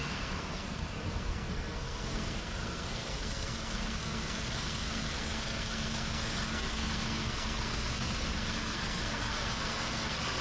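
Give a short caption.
Busy city street traffic: a steady hum of car and bus engines and tyres.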